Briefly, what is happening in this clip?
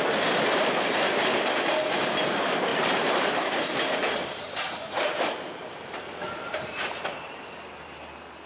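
TTC T1 subway train passing close on surface track, its wheels clicking and clattering over the rail joints.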